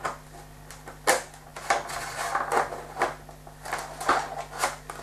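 White foam wing sections being handled and pushed together on a cutting mat: a scattering of light knocks and rubs, about seven or eight, over a faint steady hum.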